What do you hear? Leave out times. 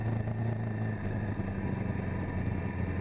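Motorcycle engine running on the move, heard from a camera mounted on the bike, with steady wind and road noise.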